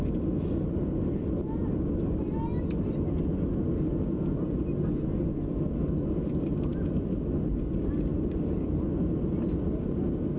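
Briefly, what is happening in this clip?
Steady, loud rumble of a jet airliner heard from inside the cabin as it taxis on the ground, with faint passenger voices in the background.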